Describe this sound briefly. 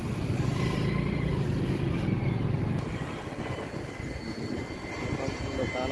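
A two-wheeler's engine running with road and wind noise, heard from on the moving bike in town traffic.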